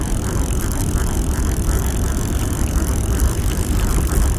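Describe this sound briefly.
A conventional catfish reel being cranked, its handle turning steadily to wind in line with rapid, fine mechanical ticking, over a steady low rumble.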